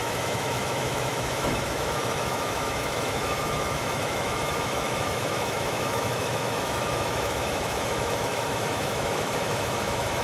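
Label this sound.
car engine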